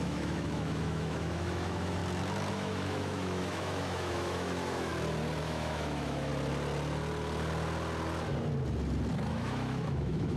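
Mega mud truck's engine revving hard under load as its big lug tyres spin and churn through deep mud, the pitch rising and falling with the throttle. The note eases off briefly about eight and a half seconds in, then picks up again.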